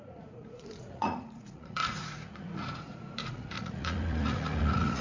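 One sharp clink of a steel tumbler against a glass mixing bowl about a second in. Then hands work flour and bathua greens into dough as water is mixed in: a continuous squishing and rustling with repeated light taps that make the glass bowl ring, growing louder near the end.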